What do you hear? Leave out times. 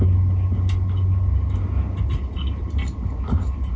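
Greek tortoise (Testudo graeca) biting at cuttlefish bone: scattered small crunches and clicks at irregular intervals, over a low steady hum.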